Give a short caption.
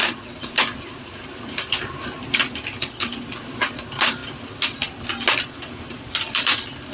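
Small wood fire crackling under a stack of wooden beehive boxes, burning to scorch the hive.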